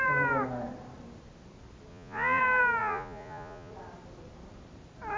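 Domestic cat meowing three times, about every two and a half seconds. Each meow rises and then falls in pitch, and the third begins near the end.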